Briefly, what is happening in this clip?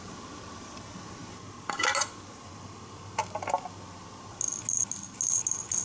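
Small hard miniature replica pieces being handled between fingertips: a few separate clicks.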